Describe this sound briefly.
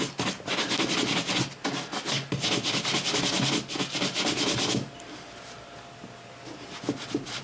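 A shoe brush buffing leather conditioner off a black leather boot in rapid back-and-forth strokes.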